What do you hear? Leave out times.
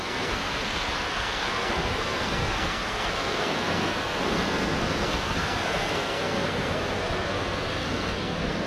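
Steady rushing wash of wind on the microphone and flowing river water.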